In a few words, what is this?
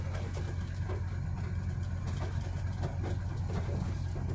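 truck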